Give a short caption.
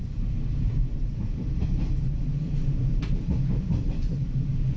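Running noise of a diesel local train heard from inside the carriage: a steady low rumble with occasional faint clicks of wheels passing over rail joints.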